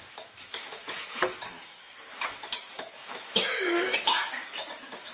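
Countertop blender on its ice-crush setting stops just after the start. Then come scattered light clicks and taps of the blender jar and lid being handled, and a short cough-like burst about three and a half seconds in.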